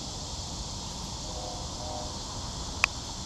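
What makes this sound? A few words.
fish splash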